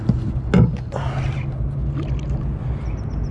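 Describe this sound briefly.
Baitcasting reel being cranked as a small barramundi is played beside a small boat, with scattered knocks on the boat.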